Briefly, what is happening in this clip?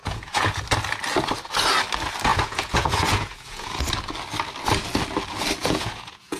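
Packaging being handled and unwrapped: continuous crinkling and crackling of wrapping, with scattered knocks and clicks.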